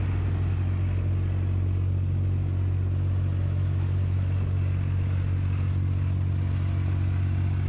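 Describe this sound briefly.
JCB 3CX backhoe loader's diesel engine running at a steady engine speed as the machine drives and turns on gravel, giving a loud, even, low-pitched drone.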